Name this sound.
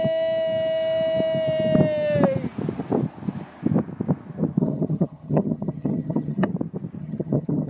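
held note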